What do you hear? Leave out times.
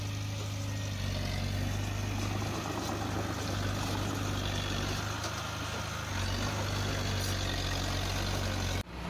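Diesel engine of a Komatsu D30P crawler bulldozer working under changing load.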